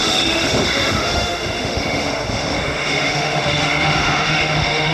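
Engines of several dirt-track racing karts running together at speed, heard from a distance as the pack goes around the track.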